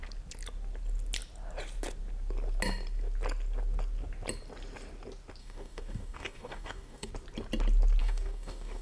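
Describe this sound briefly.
Chewing and biting of Filipino-style sweet spaghetti with sliced hot dog sausages and cheese: many small wet clicks and crunches from the mouth, with a metal fork twirling pasta on the plate.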